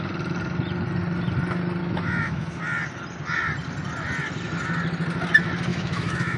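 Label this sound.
bird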